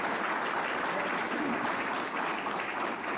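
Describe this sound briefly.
Audience applauding steadily.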